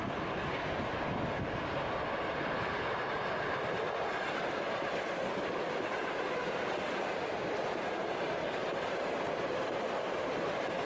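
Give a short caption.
ED4M electric multiple unit running past: a steady, loud rumble of wheels and running gear as the train goes by.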